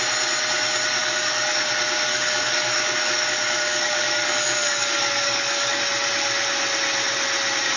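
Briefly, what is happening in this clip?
Cordless drill running steadily as it drills through a clear plastic canopy part, in two runs.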